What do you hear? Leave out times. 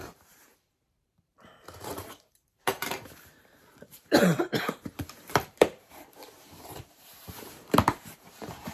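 Cardboard mailing box being opened by hand: packing tape tearing and cardboard flaps being pulled and rustled, in irregular bursts with a few sharp snaps.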